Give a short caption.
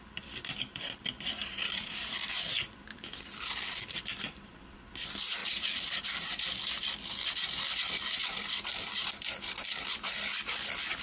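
Fingernails scratching and tracing over the paper wrapper of a bar of handmade soap.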